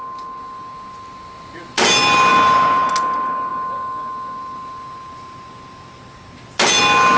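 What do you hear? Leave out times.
Steel cowboy silhouette targets hit by bullets from a .32 H&R Magnum revolver firing black-powder loads.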